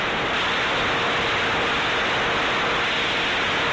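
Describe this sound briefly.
In-flight noise of an RC electric ducted fan jet picked up by its onboard camera: a loud, steady hiss like static from fan and wind rush.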